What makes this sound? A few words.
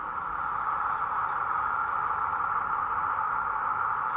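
model train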